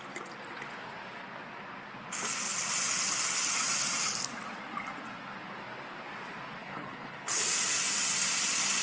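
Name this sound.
faucet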